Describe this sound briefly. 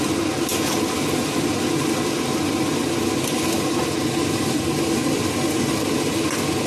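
Chicken and masala frying in a pan with a steady sizzle.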